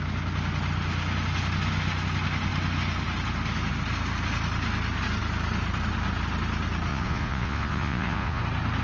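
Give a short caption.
Farm tractor engine running steadily while mowing.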